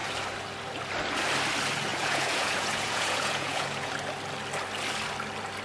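Pool water splashing and lapping as a swimmer surfaces after a dive and swims breaststroke, an irregular wash of small splashes.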